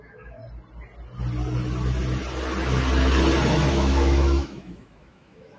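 A motor vehicle's engine running loudly with a steady low hum for about three seconds, then cutting off suddenly.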